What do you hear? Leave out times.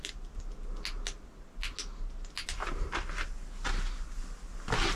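Footsteps crunching and scuffing over a gritty, rock-strewn cave floor.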